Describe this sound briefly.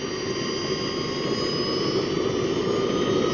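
Swiwin SW120B RC turbojet engine throttling up.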